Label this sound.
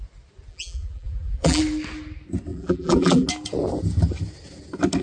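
rifle handling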